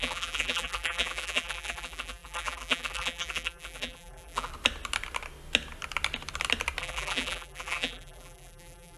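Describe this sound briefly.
Fast typing on an Anne Pro 2 60% mechanical keyboard with lubed and filmed Gateron Red linear switches, a stock steel plate, stock PBT keycaps, and tape and case-foam mods.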